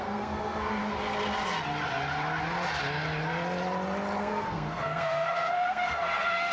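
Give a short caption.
Nissan drift cars' engines revving hard, the pitch rising and falling again and again with the throttle, over tyres screeching as the cars slide sideways.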